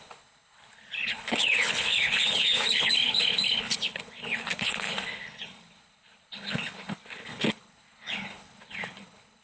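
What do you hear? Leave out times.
Birds chirping.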